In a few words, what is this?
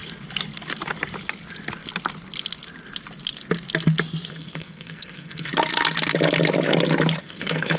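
water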